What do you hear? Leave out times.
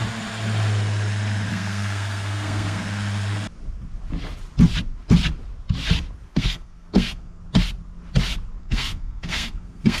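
An electric power tool works on a wooden board, running steadily.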